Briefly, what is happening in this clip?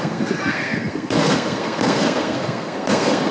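Aerial firework shells bursting in the night sky.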